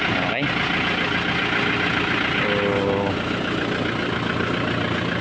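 Isuzu Bighorn's 4JG2 four-cylinder diesel idling steadily after its injection pump was refitted and timed.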